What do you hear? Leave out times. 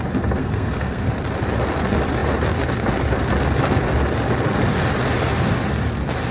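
Heavy thunderstorm rain pouring steadily, a dense hiss with a deep low rumble underneath.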